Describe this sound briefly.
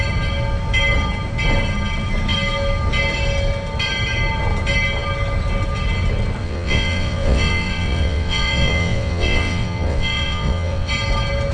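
Narrow-gauge steam locomotive moving off at low speed.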